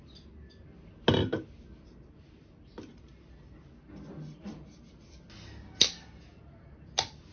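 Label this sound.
drink can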